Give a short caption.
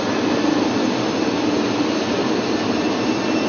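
Steady, even machinery noise of a truck factory floor.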